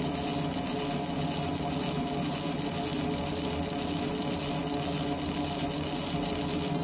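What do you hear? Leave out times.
Fiber laser engraver buzzing steadily as it makes rapid repeated passes over metal handcuffs.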